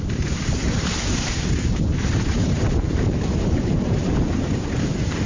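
Wind buffeting the microphone during a downhill ski run, with the hiss of skis sliding over the snow swelling and fading with each turn.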